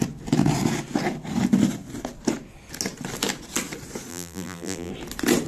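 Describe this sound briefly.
A cardboard shipping box being cut and torn open with a knife: tape ripping and cardboard flaps scraping and knocking, with a short lull.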